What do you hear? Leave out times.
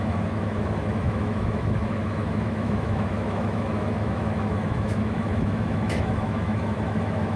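Steady mechanical hum, with a few faint clicks.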